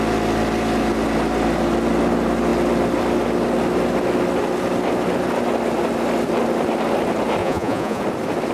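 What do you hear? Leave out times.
Motorboat engine of a coaching launch running steadily while pacing a single scull, over a rush of wind and water.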